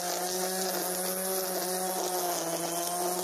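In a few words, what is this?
string trimmer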